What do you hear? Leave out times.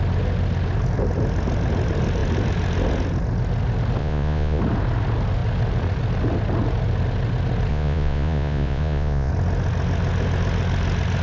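Fairchild PT-26 trainers' Ranger inverted inline six-cylinder engines idling on the ground, with a steady low hum and propellers turning.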